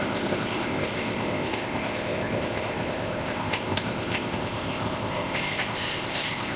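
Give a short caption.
Hand chisel cutting a spinning wooden spindle on a wood lathe: a steady scraping hiss of shavings coming off, over the running lathe.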